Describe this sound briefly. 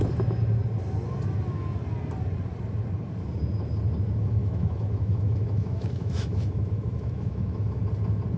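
Cummins ISL9 inline-six diesel of a 2010 NABI 416.15 transit bus, heard from inside the bus.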